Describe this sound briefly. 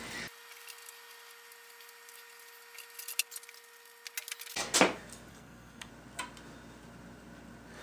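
Scattered knocks, clanks and clicks of the heavy cast-iron head unit of an antique Sipp drill press being shifted and worked by hand.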